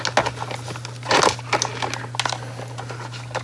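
Handling noise of a plastic fashion doll being pushed into the seat of a plastic toy car: scattered light clicks and rustles of plastic and doll hair, with one louder scrape about a second in. A steady low hum runs underneath.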